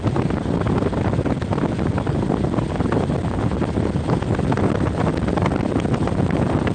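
Khaitan Galaxy 12-inch table fan running at its highest speed, its air stream blowing straight onto the microphone as a steady rushing wind noise.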